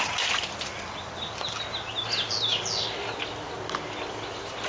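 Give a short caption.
Small hands splashing and slapping water in a plastic bucket of rainwater. A few scattered splashes come first.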